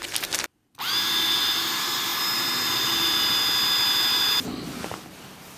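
Cordless drill starting about half a second in, its whine rising briefly and then holding steady for about three and a half seconds before it stops: a cobalt bit drilling out a stainless steel rivet in the tank's cladding.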